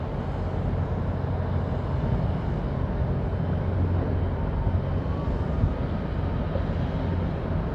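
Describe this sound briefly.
Steady low rumble of outdoor harbour background noise, uneven in level.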